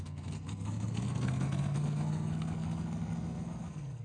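Mega truck's engine revving while the truck sits bogged in a mud pit: it climbs in pitch about a second in, holds high and loud, then falls away near the end as it winds down.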